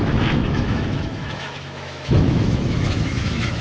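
Aircraft engine noise of planes flying over. It comes in sharply, fades over the first two seconds, then comes back loud again a little after two seconds in.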